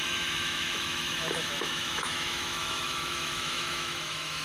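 Steady hum of a running workshop machine, with three short sharp knocks about one and a half to two seconds in.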